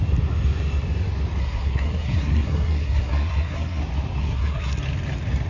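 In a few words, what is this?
car engine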